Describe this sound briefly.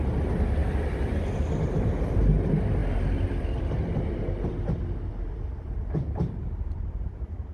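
Class 185 diesel multiple unit passing close by.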